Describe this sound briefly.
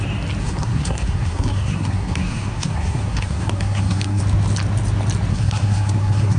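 German Shepherd gnawing a raw beef rib bone: scattered clicks and crunches of teeth on bone, over a steady low hum.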